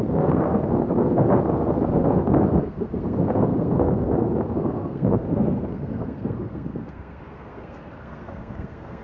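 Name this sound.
wind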